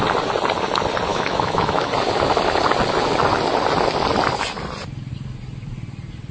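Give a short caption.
A metal steamer lid is set down on the pot with a sharp clank.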